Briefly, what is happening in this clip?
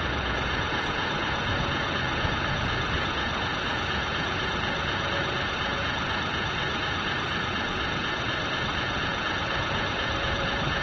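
Radio-controlled model heavy-haul tractor unit running with a steady mechanical hum and high whine.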